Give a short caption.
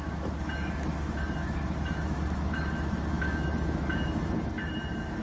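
The diesel locomotives of a CN freight train run as it approaches.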